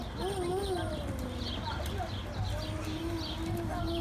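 A young child's wordless vocalizing, wavering up and down in pitch in stretches of about a second, over a background of quick, repeated high chirps.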